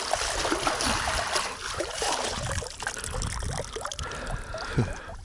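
Water splashing and trickling with small scrapes and clicks, as a sieve scoop is dug into the bottom in shallow water and lifted so the water drains out.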